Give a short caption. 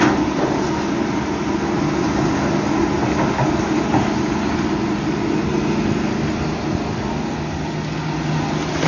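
Volvo long-reach excavator's diesel engine running steadily while it works its arm.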